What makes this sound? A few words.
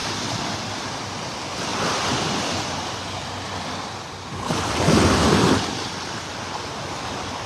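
ocean waves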